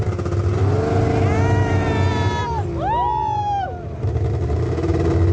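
Snowmobile engines running: a steady low engine hum close by, with higher pitched notes that slide up and fall away in the middle as the machines pull away along the trail.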